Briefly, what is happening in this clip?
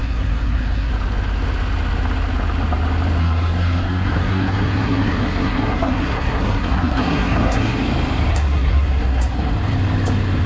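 Motor vehicle engine running under way, with a steady low rumble and a whine that slowly rises and falls in pitch.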